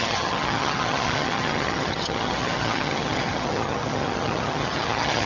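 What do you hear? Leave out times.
Steady noise of vehicle engines and traffic around a truck-stop lot, with a faint steady tone running through it.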